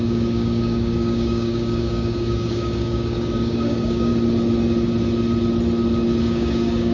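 Hydraulic scrap-metal baler's power unit running steadily at idle: an electric motor and pump giving a constant hum with two low, steady tones and a fainter higher whine.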